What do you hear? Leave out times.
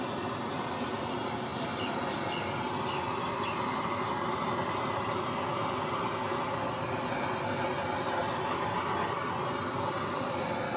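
Handheld butane gas-canister blowtorch burning with a loud, steady hiss.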